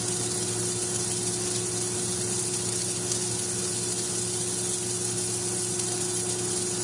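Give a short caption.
Submerged arc welding equipment running: a steady mechanical hum with a constant low tone under a hiss.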